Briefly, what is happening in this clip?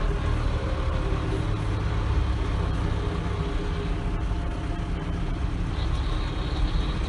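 Branson 5025C compact tractor's diesel engine running steadily under way, heard from the driver's seat.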